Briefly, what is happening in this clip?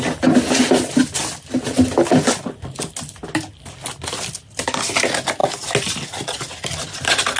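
Orders being packed by hand: packaging rustling and crinkling, with many quick clicks, in several stretches that break off abruptly.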